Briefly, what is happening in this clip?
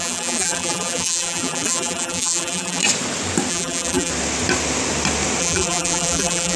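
Sharp knocks of a long wooden-handled shovel being struck: a few irregular knocks first.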